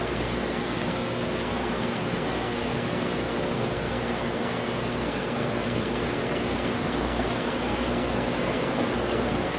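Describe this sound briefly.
Steady, even rushing noise with a faint low hum underneath.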